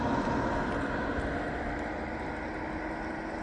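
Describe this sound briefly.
Zero Breeze Mark 2 portable air conditioner running on its top "rocket mode" setting: a steady whir of fan and air with a faint hum, not very loud.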